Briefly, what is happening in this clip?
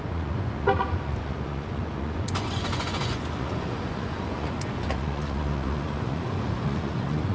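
Steady low outdoor background rumble.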